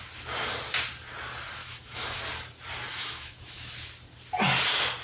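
A man breathing hard through bodyweight squats, a short, airy exhale with each rep, and a louder, partly voiced exhale near the end.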